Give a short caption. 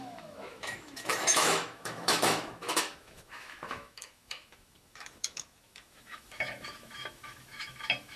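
Shop vacuum running with a steady hum and hiss while cleaning metal chips off a milling machine table.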